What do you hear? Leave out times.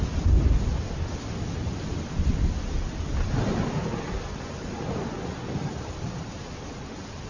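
Steady rain with rolls of thunder.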